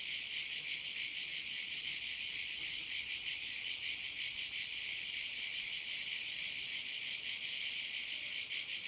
Soundscapes > Nature
Cicadas on a Hot Afternoon in the Gorge
A soundscape of cicadas on a hot afternoon in Les Gorges de la Nesque, Provence, France. Recorded using a pair of Primo EM258s attached to the sides of my backpack (acting as a baffle). Various other flying insects buzz close to the microphones from time to time. File will loop smoothly.
summer, insects